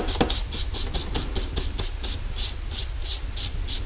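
Charcoal stick scratching across drawing paper in short, quick, repeated strokes, about four or five a second, hatching in individual fibre lines.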